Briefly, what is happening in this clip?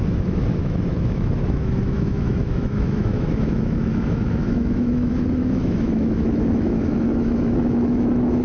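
Kawasaki ZX12R's inline-four engine running at road speed under a heavy rush of wind over the microphone.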